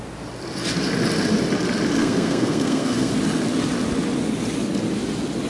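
A curling stone released about half a second in with a faint click, then a steady low rumble as it slides along the pebbled ice.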